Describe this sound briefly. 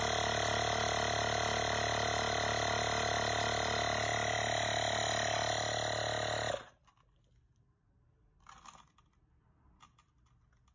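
Nissan Leaf's 12-volt emergency tire inflator compressor running steadily while pumping up a tire toward 36 psi.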